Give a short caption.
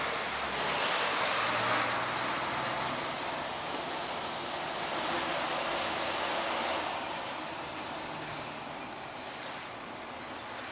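Mercedes-Benz Actros 1848 truck's V6 diesel engine heard from inside the cab while driving, its pitch falling and rising with the gear changes over tyre and road noise.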